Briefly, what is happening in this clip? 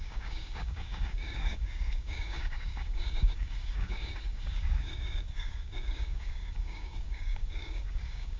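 A runner breathing hard in a steady rhythm of panting breaths, with soft footfalls on a dirt trail and a constant low rumble on the moving camera's microphone.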